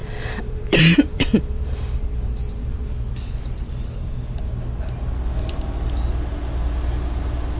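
Induction cooktop's touch controls beeping as the heat is set: four short high beeps, irregularly a second or two apart. A sharp knock comes about half a second in, and a steady low hum runs underneath.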